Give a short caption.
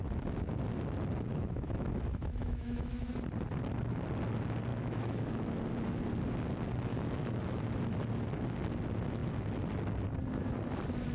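DJI F550 hexacopter's six brushless motors and propellers humming steadily in flight, heard from the camera mounted on the craft.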